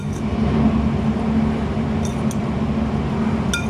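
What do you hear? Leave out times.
Knife tapping on a wooden cutting board as tomatoes are diced.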